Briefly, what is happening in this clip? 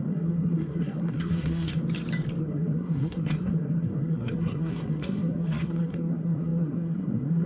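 Scattered small clicks, taps and rattles of a small FPV quadcopter and its parts being handled and worked on by hand, coming in clusters, over a steady low hum.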